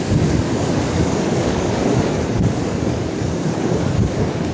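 Sea waves washing against the concrete tetrapods of a breakwater, a steady rushing wash, with wind buffeting the microphone. A single short knock about halfway through.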